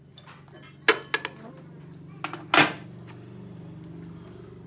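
Metal clanks from a large toothed gear and chuck key being taken off a lathe chuck: a few sharp clinks about a second in, then a louder clank near the middle. A steady low machine hum runs underneath.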